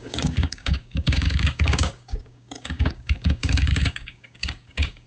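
Computer keyboard keys tapped in short irregular bursts, with backspaces and mouse clicks, as short names are typed and corrected.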